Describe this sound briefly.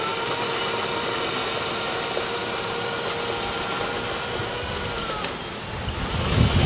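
Remote-controlled Liebherr 634 crawler loader model working sand, its electric motors whining and gliding up and down in pitch as it drives and maneuvers.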